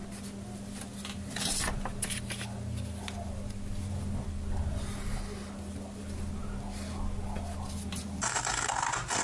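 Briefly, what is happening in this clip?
A pen marking a line on the paper back of a sandpaper sheet makes faint scratches.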